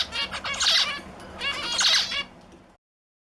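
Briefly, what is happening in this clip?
Zebra finches calling.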